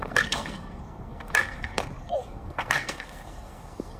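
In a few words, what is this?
baseball bat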